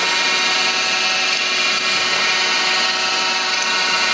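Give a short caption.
CNC vertical milling machine drilling a row of holes in a thin aluminium plate: a steady spindle whine over continuous cutting noise.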